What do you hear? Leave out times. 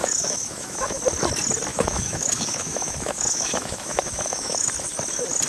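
Insects chirping in a steady, pulsing high trill.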